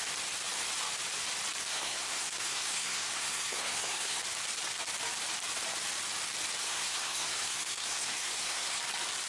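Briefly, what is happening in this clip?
Steady rain falling on a garden pond: an even hiss of drops on the water and surrounding surfaces.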